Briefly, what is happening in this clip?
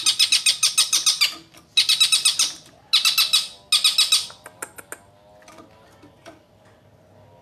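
Long-tailed shrike (cendet) chattering: rapid, evenly spaced harsh notes in bursts. A few short bursts come first.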